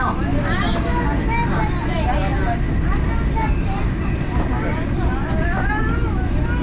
Taipei, Taiwan - Orange Line (Taipei Metro)
from Guting Station to Songjiang Nanjing station, Binaural recordings, Zoom H4n+ Soundman OKM II